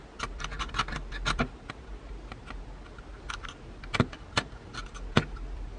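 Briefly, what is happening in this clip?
Small plastic gears and metal housing parts of a vintage mixer's gearbox handled and fitted together by hand: scattered clicks and light clatter.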